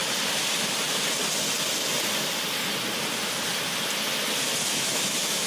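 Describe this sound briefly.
Small lake waves breaking and washing onto a sandy shore.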